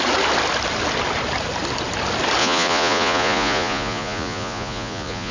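Waves washing in on a shore: an even rush that swells twice, at the start and again about two and a half seconds in, each time fading away.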